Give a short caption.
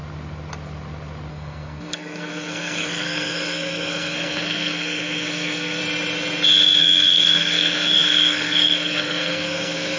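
Small bench drill press running, with a steady motor whine.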